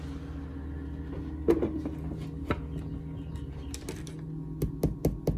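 Scattered light clicks and taps of handling: the small incubator's plastic lid being fitted on and items set down on a countertop. A faint steady low hum runs underneath, and the taps come closer together near the end.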